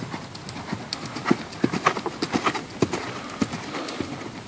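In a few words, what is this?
horse hooves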